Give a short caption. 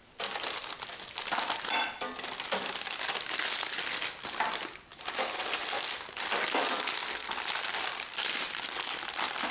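Clear plastic packaging bags crinkling and rustling as the bagged raclette pans and spatulas are handled and unpacked.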